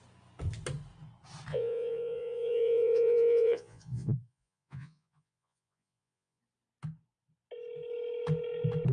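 Telephone ringback tone heard through a phone on speaker: two rings of about two seconds each, four seconds apart, while the call waits to be answered. A few short low thumps come near the rings, the loudest shortly before the end.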